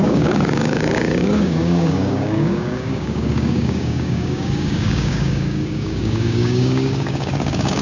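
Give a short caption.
A stream of motorcycles and a trike riding past one after another, each engine's note rising and falling as it goes by, mixed with other road traffic.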